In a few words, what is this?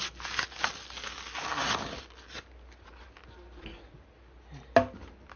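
packaging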